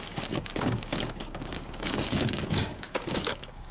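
Plastic sheeting crinkling, with cables and debris rattling and knocking as a tangle of jumper cables and wire is dragged out of a trash-filled dumpster. The loudest knocks come about halfway through.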